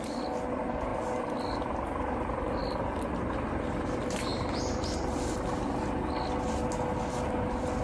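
Cat lapping milk from a bowl, faint wet licks over a steady low mechanical drone, with a short high chirp repeating every second or so.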